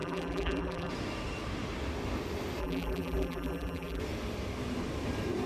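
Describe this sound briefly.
SBB FV-Dosto (RABe 502) double-deck electric train rolling slowly along the platform.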